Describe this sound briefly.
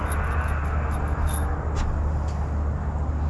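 A steady low background hum with a few light clicks and taps from handwork on the deck boards.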